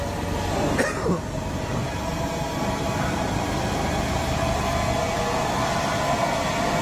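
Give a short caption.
Steady shop-floor noise of a pipe fabrication workshop: a constant machinery hum and hiss with a faint steady tone, growing slowly louder.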